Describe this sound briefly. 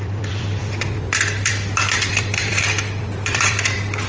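Parts of an aluminium-alloy panel wall socket being handled and fitted together by hand.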